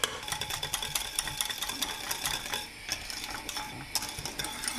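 Wire whisk clicking rapidly against the inside of a stainless steel saucepan, beating squid ink into béchamel sauce.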